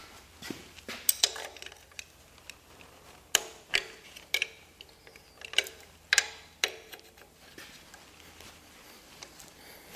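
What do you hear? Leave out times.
Scattered metal clicks and clinks of a hand wrench and loose rocker-gear parts on an old tractor engine's cylinder head as the rocker-shaft nuts are worked by hand.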